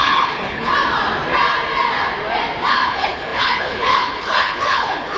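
A cheerleading squad shouting a cheer together in rhythmic bursts, about two shouts a second, over crowd noise.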